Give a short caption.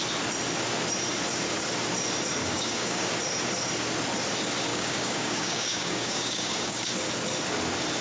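Steady, loud workshop machinery running continuously, with a high whine that comes and goes.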